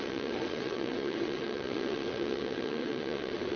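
A steady, even mechanical drone that does not change, like a fan or ventilation running.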